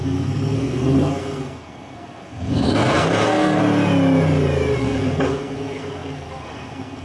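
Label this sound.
car engine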